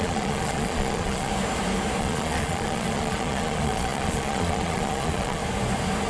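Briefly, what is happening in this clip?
Cabin noise of a Boeing 737 taxiing.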